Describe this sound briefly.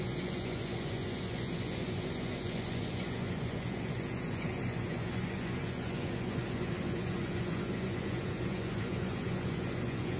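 Tractor-driven threshing machine running steadily, threshing fenugreek (methi) and delivering the seed into a trolley: a loud, even engine-and-machine drone.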